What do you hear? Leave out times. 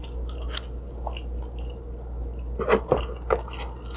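Close-miked chewing of cheese pizza: quiet wet mouth clicks and small crunches of the crust over a low steady hum.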